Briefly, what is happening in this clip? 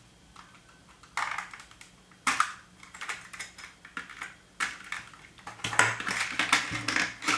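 Hands handling a small plastic pack of coloured craft staples.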